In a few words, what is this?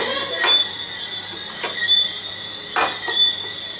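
glasses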